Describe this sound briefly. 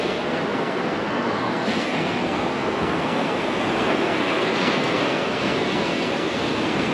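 Heavy surf breaking and washing over a boulder shore in a rough sea, a loud steady rushing wash with wind buffeting the microphone.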